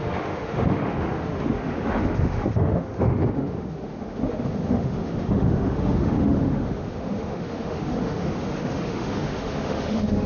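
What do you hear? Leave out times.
Heavy thunderstorm: rain pouring down in strong gusting wind.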